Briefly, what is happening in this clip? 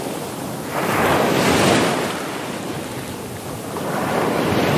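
Ocean surf.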